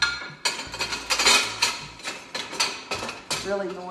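Metal kitchen utensils clattering and clinking against one another as a handful of them is pushed into a utensil crock: a dense run of sharp clinks, really noisy.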